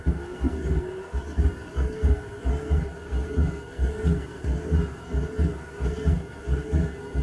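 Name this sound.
washing machine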